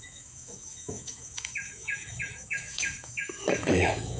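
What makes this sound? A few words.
bird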